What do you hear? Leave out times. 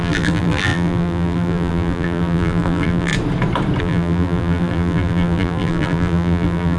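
Scattered light clicks and taps as a circuit board and its ribbon connectors are handled and pressed into place on a plasma TV's sustain board, over a steady low hum.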